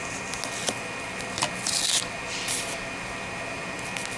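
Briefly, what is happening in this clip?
Long natural fingernails clicking and scratching.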